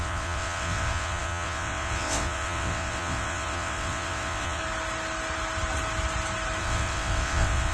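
Battery-powered bubble machine running: the steady hum of its small fan motor, over a low irregular rumble, with one sharp click about two seconds in.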